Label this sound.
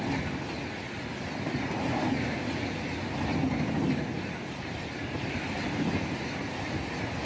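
passing train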